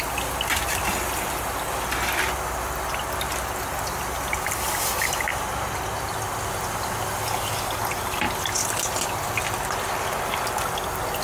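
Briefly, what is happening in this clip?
Water trickling steadily as wet, crushed ore is fed and washed through a gold separator's feed bucket, over a faint steady hum from the water pump, with occasional small knocks of the plastic scoop.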